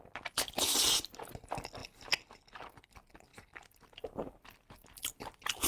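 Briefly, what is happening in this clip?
Close-miked eating sounds: wet chewing and mouth clicks from a person eating saucy noodles and meat.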